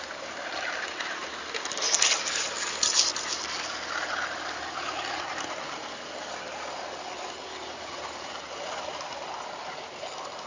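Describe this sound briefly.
HO-scale model train running on its track, heard from the camera-carrying locomotive: a steady metallic rattle of small wheels on rails.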